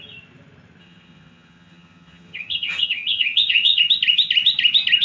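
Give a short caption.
Small caged songbirds chirping on and off.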